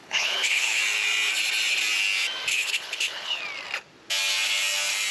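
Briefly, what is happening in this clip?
Cordless angle grinder cutting the sheet steel of a mower grass-catcher basket, in two long loud runs with a short break between.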